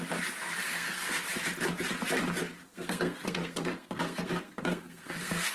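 Chicken nuggets being shaken in a lidded plastic food container to coat them in hot sauce: a dense, irregular run of rattling knocks and sloshing.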